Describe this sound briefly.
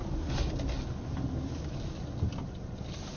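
2016 Chevrolet Colorado Z71 pickup creeping down a rutted dirt slope in four-wheel drive under hill descent control, heard from inside the cab: a steady low rumble with a few knocks.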